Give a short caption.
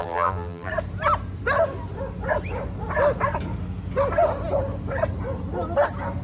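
A pack of street dogs barking and yelping in a territorial stand-off between two groups.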